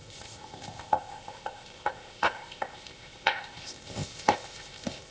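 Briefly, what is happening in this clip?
Chopped red onion and garlic sizzling in hot oil in a nonstick wok, with a wooden spatula clicking and scraping against the pan now and then as it stirs.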